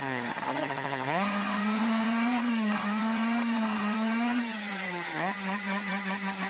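Enduro-style moped's small two-stroke engine revving up and holding a high, wavering rev, dropping off briefly about four and a half seconds in and then revving back up.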